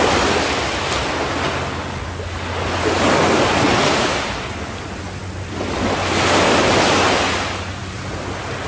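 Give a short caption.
Small waves washing onto a beach.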